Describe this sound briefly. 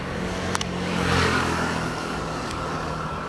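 A motor vehicle passing on the road.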